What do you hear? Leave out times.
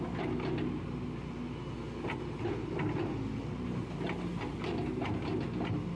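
Caterpillar 320C hydraulic excavators at work: diesel engines running steadily under load.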